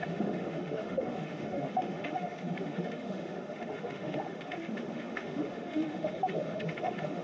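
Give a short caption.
Underwater ambience picked up by a diving camera.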